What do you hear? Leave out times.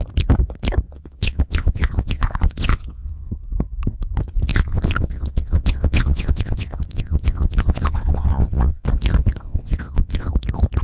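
Wet mouth sounds and mic licking pressed right against the stereo microphones of a handheld recorder.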